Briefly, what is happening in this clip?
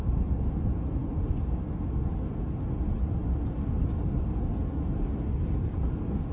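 Steady low rumble of a moving car, heard from inside: road and engine noise with no break or change.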